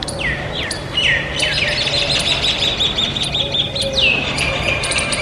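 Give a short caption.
Green bee-eaters calling: groups of short, high chirps that slide downward.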